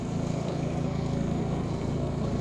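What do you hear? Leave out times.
Small motorboat engine running steadily under way on a river.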